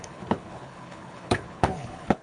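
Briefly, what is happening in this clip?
Torque wrench tightening the connecting-rod caps on a Subaru 2.5L SOHC crankshaft: irregular sharp metal clicks and clacks from the ratchet and the socket on the rod-cap fasteners, a dozen or so scattered through.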